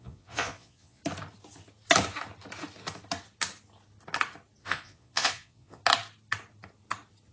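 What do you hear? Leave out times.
Silicone pop-it fidget toy bubbles pushed through one after another by fingers.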